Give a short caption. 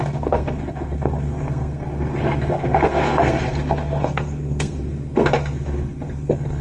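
Boar-bristle shaving brush being worked round a bowl, whipping up a dense lather from Williams mug soap: soft, wet swishing broken by scattered light clicks.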